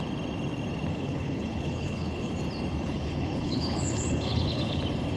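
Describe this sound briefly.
Canal narrowboat's engine running low and steady as the boat pulls away from its mooring, with small birds chirping now and then.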